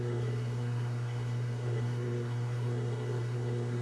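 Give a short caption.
hOmeLabs compact countertop dishwasher running early in its wash cycle: a steady, loud electric hum with a low buzzing tone. This is the most noise it makes.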